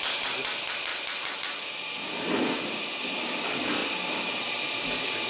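Hammer tapping on steel: a quick run of about eight sharp metallic taps with a ringing note, coming faster before stopping under two seconds in. A single sharp knock follows near the end.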